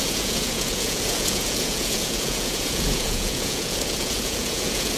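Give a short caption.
Heavy rain beating on a moving car's roof and windshield, heard from inside the Daihatsu Terios cabin, over steady road and engine noise.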